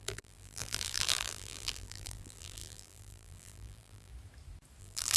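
Dry fallen leaves rustling and crackling as a hand moves through the leaf litter. The loudest crackle comes about five seconds in, as the hand reaches down into the leaves.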